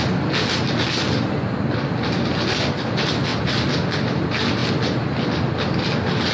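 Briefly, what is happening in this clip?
Cubicle Magnetic WuShuang 5x5 speed cube being turned at speed-solving pace.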